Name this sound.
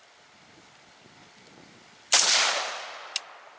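rifle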